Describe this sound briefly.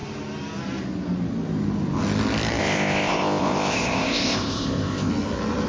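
Racing motorcycles at a street race powering through a corner one after another.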